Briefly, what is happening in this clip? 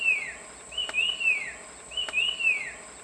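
Puff-throated babbler (Pellorneum ruficeps) singing.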